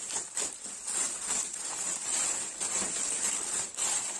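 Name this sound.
plastic wrapping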